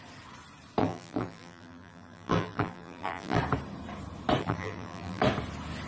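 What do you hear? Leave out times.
Knife blade chopping through a log of potato and cornstarch dough and knocking on a wooden cutting board. After a few scattered knocks.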